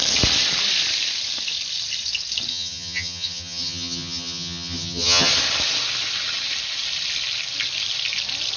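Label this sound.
frying food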